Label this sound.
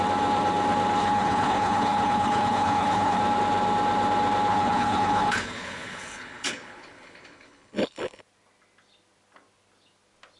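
lathe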